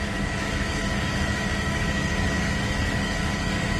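Steady hiss with a low hum and faint steady high tones, unchanging throughout.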